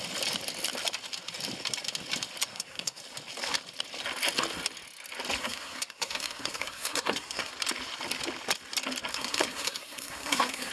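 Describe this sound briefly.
Mountain bike riding over a rough, rocky dirt singletrack: tyres crunching over gravel and stones, with the bike rattling and knocking at every bump.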